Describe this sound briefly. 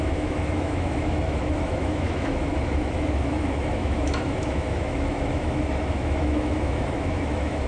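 Steady drone of plant machinery running in a boiler room: a deep low rumble with a constant hum over it, unchanging throughout.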